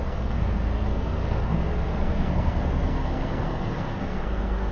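Heuliez GX 327 city bus's rear-mounted engine idling with a steady low hum.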